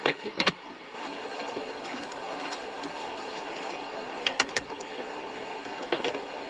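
Lidded pan of tomato sauce simmering on an induction cooktop, with a steady hiss and a faint hum, getting louder about a second in. A few sharp clicks and knocks come near the start, about four and a half seconds in and near the end.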